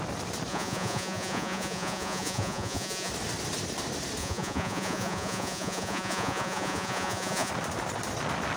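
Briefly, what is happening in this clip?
Pakistan Railways Rehman Baba Express passenger train running at speed: steady rumble and rattle of its coach wheels on the rails.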